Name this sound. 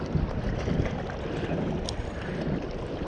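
wind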